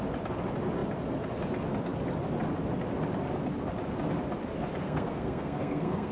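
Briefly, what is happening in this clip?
Carrot-washing plant running: a rotating drum washer tumbling carrots, with a steady clattering rattle and rushing water.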